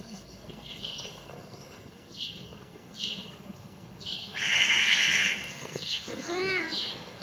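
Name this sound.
cat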